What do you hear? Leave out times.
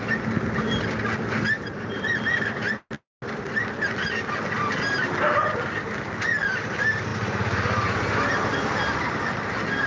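Night street ambience: traffic and general street noise, with a constant chatter of short, high, squeaky chirps throughout.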